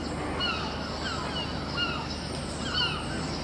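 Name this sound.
bird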